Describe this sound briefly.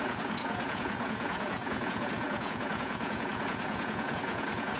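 Antique hit-and-miss stationary gas engines running steadily, including a hopper-cooled Sandwich engine.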